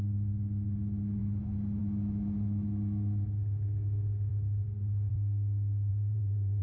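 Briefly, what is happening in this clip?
Bombardier Dash 8 Q400's turboprop engine and propeller at takeoff power, heard from a window seat inside the cabin as the aircraft takes off and climbs. It is a loud, steady drone with a strong low hum.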